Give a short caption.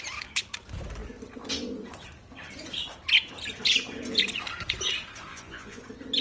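Flock of budgerigars chattering.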